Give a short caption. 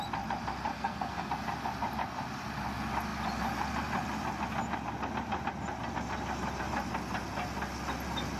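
Shantui DH17C2 crawler bulldozer's diesel engine running steadily under working load.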